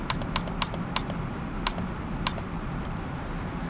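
Computer mouse clicking repeatedly: a run of short, sharp single clicks a few tenths of a second apart, thinning out after about two and a half seconds.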